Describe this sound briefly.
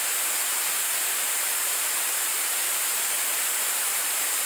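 Staged-combustion liquid-propellant rocket engine in a steady hot-fire burn: an even, unbroken roar of exhaust, heavy in hiss and with almost no deep rumble.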